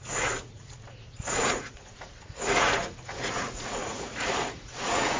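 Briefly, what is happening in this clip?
Tornado catamaran's spinnaker halyard hauled hand over hand, the rope rasping through its blocks as the spinnaker is hoisted.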